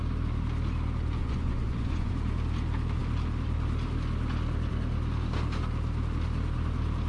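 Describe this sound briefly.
Tractor engine running steadily at working speed, pulling a McCormick-Deering grain binder through wheat, with the binder's mechanism clattering and a few sharp clacks along the way.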